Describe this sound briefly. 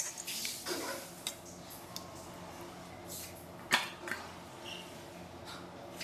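Metal kitchen utensils clinking and scraping against dishes and pans, with scattered sharp clicks.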